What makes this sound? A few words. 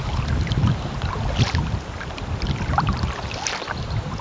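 kayak paddle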